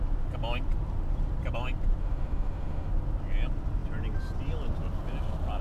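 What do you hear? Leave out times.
Steady low road and engine rumble inside the cabin of a vehicle moving at highway speed, with indistinct voices heard at times over it.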